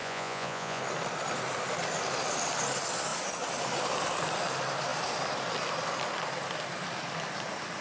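OO gauge model train running along the track, its motor and wheels making a steady rumbling whirr that grows louder as it passes close about three seconds in, then fades as it moves away.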